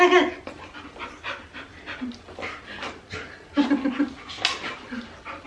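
Young Australian Shepherd panting in quick short breaths close to the microphone, with a woman's voice briefly near the start and her laugh about three and a half seconds in.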